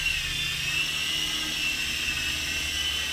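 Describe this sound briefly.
Blade mCX2 ultra-micro coaxial RC helicopter in flight: its two micro coreless motors whine and the rotors whir steadily.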